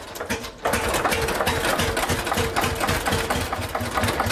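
Hand-cranked Allgaier vintage tractor engine, which has no starter motor, catching about a second in and then running with a fast, even clatter.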